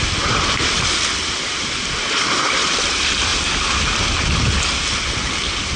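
Wind gusting on the microphone over choppy sea washing against rocks, with a few faint ticks.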